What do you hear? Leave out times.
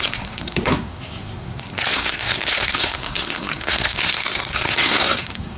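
Thin clear plastic wrapping crinkling and crackling as it is pulled open and handled, in two long bouts with a brief pause between them.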